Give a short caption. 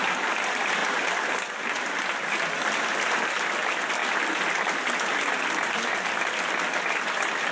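A large theatre audience applauding, with dense, steady clapping.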